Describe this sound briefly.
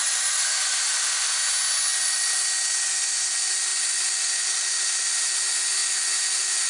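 Power drill running at a steady speed with a constant whine, a new bit cutting into a damaged cylinder head bolt under light pressure with oil as lubricant.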